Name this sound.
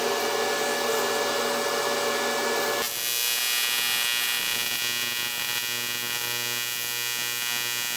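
TIG welder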